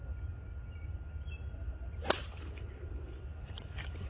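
A golf club striking a teed ball on a tee shot: one sharp crack a little over halfway through, ringing briefly after.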